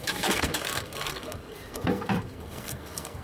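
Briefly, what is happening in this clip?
Plastic bags crinkling and rustling as they are handled, with scattered clicks.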